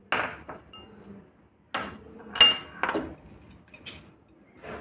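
Kitchen dishes and utensils being handled on the counter: a series of separate clinks and knocks, the loudest about two and a half seconds in with a short ring.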